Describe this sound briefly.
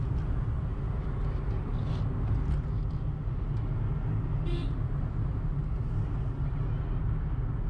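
Car driving, heard from inside the cabin: a steady low rumble of engine and tyre noise, with a few faint clicks.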